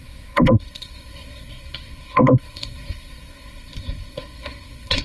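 Typing on a computer keyboard: scattered light key clicks, with two much louder short clicks about half a second and two and a half seconds in, and another sharp click near the end.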